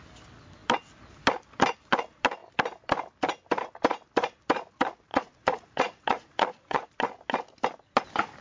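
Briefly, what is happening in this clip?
Wooden pestle pounding sliced lemongrass with salt and sugar in a wooden mortar.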